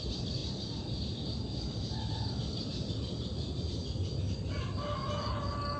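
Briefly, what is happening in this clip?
Rural morning ambience: a steady pulsing insect trill.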